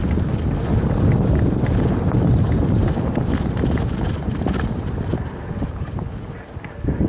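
Wind buffeting the action camera's microphone as a mountain bike rolls fast down a dirt singletrack, with small rattles and clicks from the bike over the rough ground. It gets quieter toward the end as the pace eases.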